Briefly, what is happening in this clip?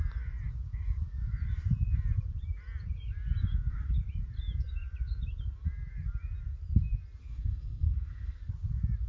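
Wind buffeting the microphone with a loud, uneven low rumble, while birds call repeatedly in the background with short harsh calls.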